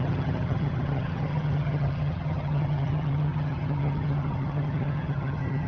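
Nissan 350Z roadster's 3.5-litre V6 engine idling steadily.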